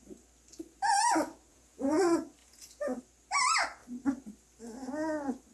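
Young Goldendoodle puppies whining and squealing: a string of short high-pitched cries that bend up and down in pitch, with softer grunts between and one lower, drawn-out whine near the end.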